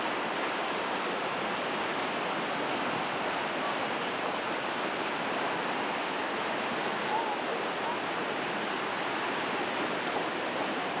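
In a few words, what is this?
river rapids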